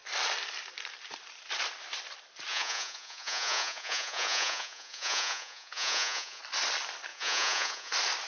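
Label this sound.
footsteps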